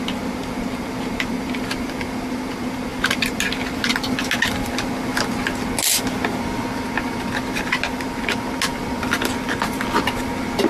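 Scattered light clicks and taps of hard plastic as the rear cover of a steam iron is pressed back into place, with one louder click about two-thirds of the way through.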